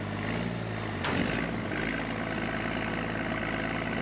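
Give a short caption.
Heavy plow truck's engine running steadily under load while towing on a chain.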